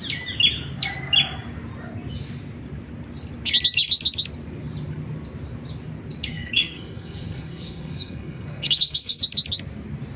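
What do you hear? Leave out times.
Female black-winged flycatcher-shrike (jingjing batu) calling.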